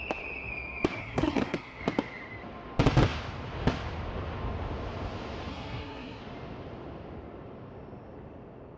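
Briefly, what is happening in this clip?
Fireworks going off.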